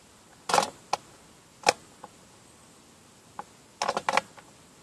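Handling noise from the camera being turned and repositioned: a few sharp clicks and knocks, the loudest just under two seconds in, then a quick cluster of clicks about four seconds in.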